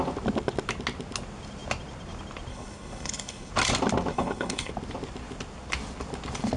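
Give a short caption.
Hand tools and metal parts of a Honda 125 SOHC engine being handled during a top-end strip: scattered metallic clinks, taps and knocks.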